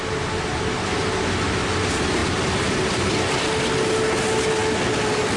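A train of three CM-class diesel locomotives hauling a wheat train passes close by with a steady engine drone and a held tone in it, followed by the rolling of the grain hopper wagons with some clicking of wheels on rail joints near the end.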